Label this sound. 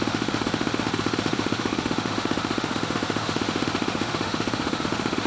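sawmill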